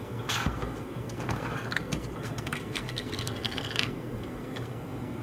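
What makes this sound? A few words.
food preparation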